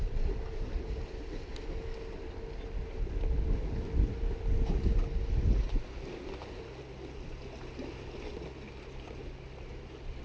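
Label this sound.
wind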